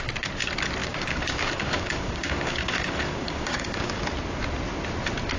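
Fingers typing on a Dell computer keyboard: quick, irregular, faint key clicks. They start a moment in, after silence, over a low hum.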